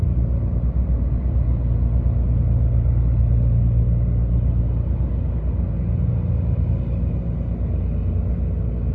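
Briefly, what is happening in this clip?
Steady low rumbling drone of squid-fishing boats' diesel engines running at speed out to sea.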